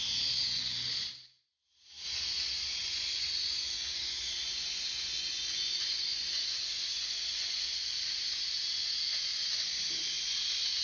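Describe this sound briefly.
Micro RC helicopter's small electric motors and rotor blades whining steadily at a high pitch as it flies and hovers.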